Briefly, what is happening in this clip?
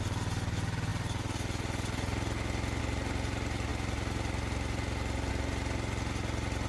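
Briggs & Stratton 5.5 hp single-cylinder OHV engine running on a mix fed largely with vinegar through a GEET reactor, holding a steady speed.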